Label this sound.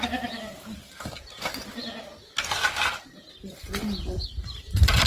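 shovel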